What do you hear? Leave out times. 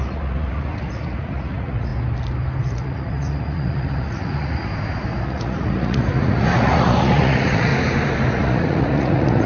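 Road traffic.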